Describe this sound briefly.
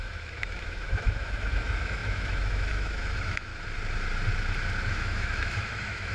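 Go-kart engine running on track, its note rising and falling through the corners, with wind buffeting the onboard microphone. Heard over the hiss of tyres on a wet track.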